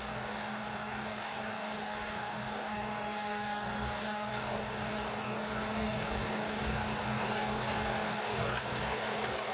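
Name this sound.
tractor engine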